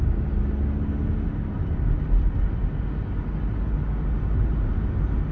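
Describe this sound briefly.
Car driving on the road: a steady low rumble of engine and tyre noise.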